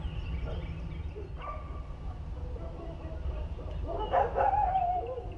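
Steady low rumble of outdoor background noise, with a few faint calls and one louder animal call about four seconds in: a sharp onset, then a wavering tone that falls slightly over about a second.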